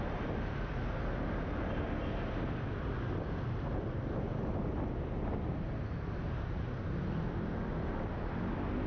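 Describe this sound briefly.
Motorcycle underway on the road: a steady rush of wind on the microphone over the engine running.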